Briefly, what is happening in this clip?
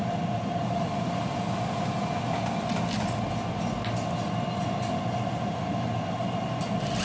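JUKI single-needle industrial lockstitch sewing machine running as a zipper is stitched onto a garment, with a steady hum throughout.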